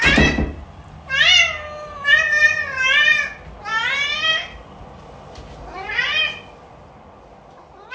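A cat meowing repeatedly, about six short meows a second or two apart, some rising in pitch. A brief knock comes right at the start.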